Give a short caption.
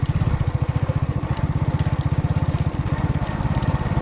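Car engine and road noise while driving.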